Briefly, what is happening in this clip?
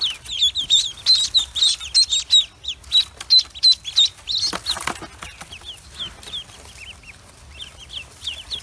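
Pekin ducklings peeping.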